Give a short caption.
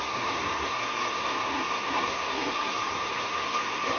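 KitchenAid tilt-head stand mixer running steadily, its motor giving a constant whine as it beats a runny mix of butter and condensed milk.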